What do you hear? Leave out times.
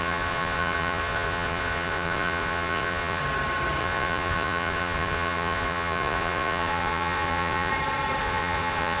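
Makino KE55 CNC vertical mill spindle running with a steady high whine made of several tones.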